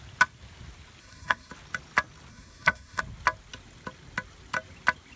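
Machete blade chopping a thin stick against a wooden log: about a dozen sharp, ringing knocks at an uneven pace, starting about half a second in.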